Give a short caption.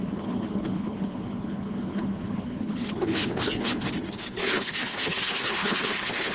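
Hand-sanding the steel blade of an antique cleaver clamped in a vise.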